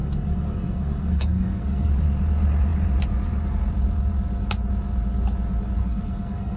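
A few sharp, separate clicks of hand tools working a small metal piece, over a low steady hum.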